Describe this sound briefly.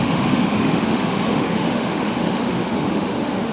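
A river in spate rushing and churning in a steady roar of white water, swollen by heavy rain, with the rain itself falling over it.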